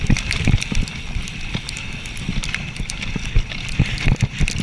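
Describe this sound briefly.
Mountain bike rolling fast over a bumpy dirt trail, heard from a handlebar-mounted camera: a constant low rumble of tyres and air, with irregular knocks and rattles from the bike over bumps.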